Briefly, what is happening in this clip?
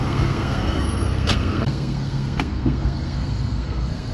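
A no-start on an Isuzu Panther: a few sharp clicks over a steady low hum as the starter is tried, and the engine does not catch. The fault is traced to dirty battery terminals that do not make contact.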